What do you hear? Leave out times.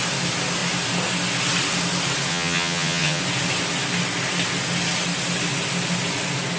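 Sliced king oyster mushrooms and vegetables sizzling as they are stir-fried in a wok, a steady hiss over a low hum, with a few faint clicks of the wooden spatula.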